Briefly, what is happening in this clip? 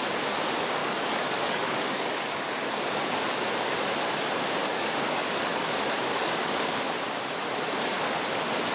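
River rapids: water pouring over a low rocky drop and rushing down the channel, a steady, unbroken rush of white water.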